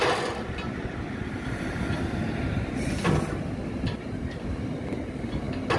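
NJ Transit commuter train rolling past with a steady rumble, its wheels clacking sharply three times, about three seconds apart.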